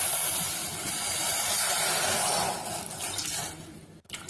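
Steady hiss of water heating in a steel pot around blocks of jaggery being melted into syrup. The hiss fades out about four seconds in.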